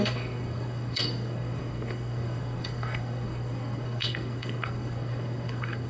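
A person eating hums a short 'mm' with her mouth closed, falling slightly in pitch, about a second long near the start. After it come a few scattered small clicks and mouth sounds as she eats, over a steady low hum.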